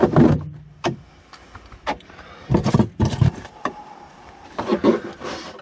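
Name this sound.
hole saw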